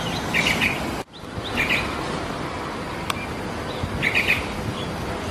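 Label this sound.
bulbul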